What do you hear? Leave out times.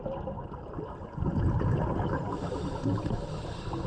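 Scuba regulator breathing heard underwater.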